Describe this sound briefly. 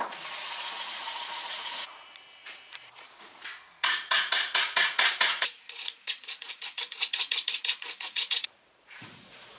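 A metal part held against a disc spinning in a bench drill press, with the motor's steady whine underneath.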